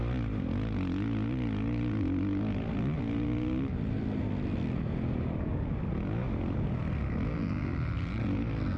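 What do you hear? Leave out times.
Dirt bike engine running hard on a motocross track, its pitch repeatedly rising and falling as the throttle is opened and closed, over a steady rush of noise.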